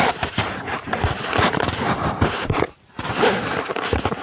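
Irregular rustling, scraping and light knocks right at the microphone, typical of a phone camera being handled and rubbed close to the body.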